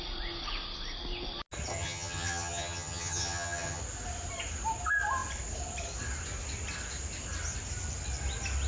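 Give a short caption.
Outdoor ambience of birds calling.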